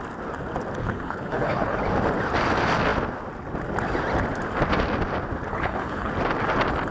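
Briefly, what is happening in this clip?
Wind buffeting the microphone of a camera on a mountain bike riding a rocky dirt singletrack, mixed with tyre crunch on gravel and frequent small jolts and rattles from the bike.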